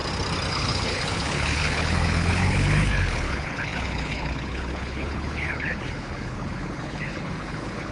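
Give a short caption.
Road traffic passing close by: car and motorcycle engines come and go, their pitch rising and falling as each one passes, over a steady low rumble.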